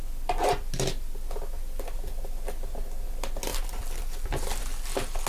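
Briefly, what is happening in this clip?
Plastic shrink-wrap being torn and crinkled off a cardboard box of trading cards.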